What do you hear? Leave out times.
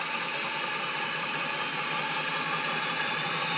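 Factory-fitted ESU sound decoder in a model Class 56 diesel locomotive, playing through its small onboard speaker, with no bass.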